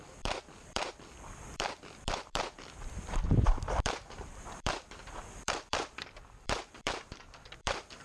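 Competition-pistol gunfire from a red-dot CZ75 Shadow: a string of about a dozen shots, many fired in quick pairs, with a short break of about a second and a half around three seconds in.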